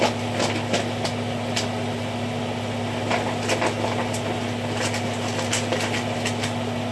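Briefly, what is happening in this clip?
A steady low electrical hum, with scattered faint short clicks, a few of them in quick clusters.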